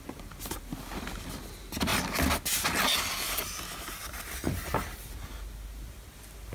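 Cardboard shoebox lid being opened and the tissue paper inside rustling, loudest from about one and a half to three seconds in, followed by two short knocks about four and a half seconds in.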